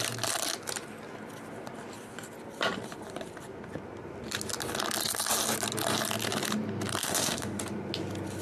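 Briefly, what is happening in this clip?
A trading card pack torn open and its wrapper crinkled by hand: two spells of tearing and rustling.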